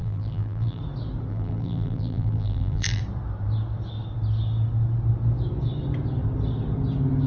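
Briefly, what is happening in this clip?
A few sharp metallic clicks as the chrome air-cleaner cover and its hardware are handled and fitted.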